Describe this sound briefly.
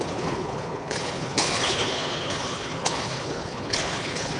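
Badminton rackets striking a shuttlecock in a doubles rally.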